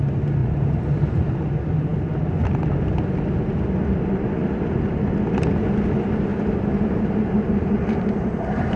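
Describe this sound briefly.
Car heard from inside the cabin: faint idle hum while stopped.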